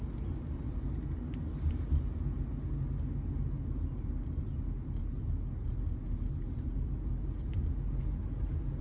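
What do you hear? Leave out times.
Car being driven on the road.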